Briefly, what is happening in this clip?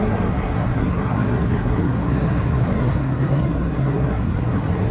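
Side-by-side UTV engine running steadily under way on a dirt trail, its pitch drifting slightly up and down with the throttle.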